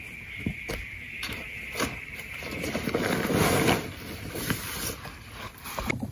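Plastic tarp rustling and crinkling as it is unfolded and spread out, with scattered small ticks, loudest about halfway through. A steady high-pitched buzz runs beneath it and stops suddenly about five and a half seconds in.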